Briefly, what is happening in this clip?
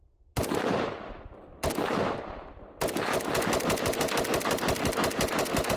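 AK-47 rifle (7.62×39mm) firing.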